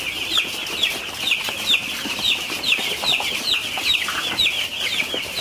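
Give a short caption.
A large flock of young chicks peeping continuously, many short high chirps overlapping.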